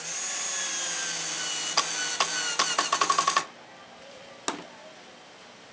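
Cordless drill driving a wood screw into plywood: the motor whine drops slowly in pitch as the screw goes in, and sharp clicks come faster and faster as the screw seats, before the motor stops about three and a half seconds in. A single sharp click follows about a second later.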